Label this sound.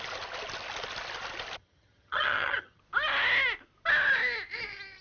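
stream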